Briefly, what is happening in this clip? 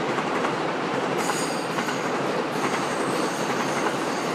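JR East E257-5500 series electric limited express passing close by, wheels clattering over the rails with high-pitched squealing from the wheels on the curve.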